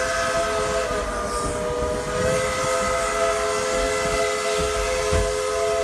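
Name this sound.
steam whistle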